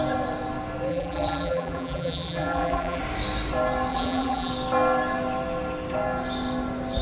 Nova Gorica, Slovenija, Ledinski Park - Krščanska Budnica